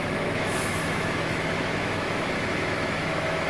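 A steady mechanical drone: an even hiss with a constant low hum and a few fixed tones, unchanging throughout.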